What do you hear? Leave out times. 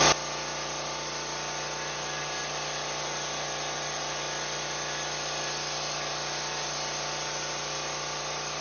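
Hand-held hair dryer running steadily, its motor hum and airflow drying the freshly coated photo emulsion on a screen-printing screen.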